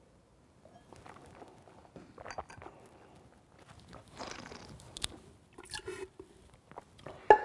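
A man sipping red wine and working it around his mouth to taste it: a scattered run of soft, short mouth noises. A slightly louder one comes near the end.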